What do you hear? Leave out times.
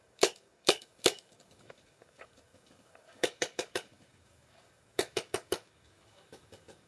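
Paintball pistol firing in three volleys.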